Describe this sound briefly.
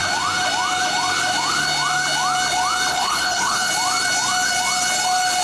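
Fire truck siren in a fast yelp.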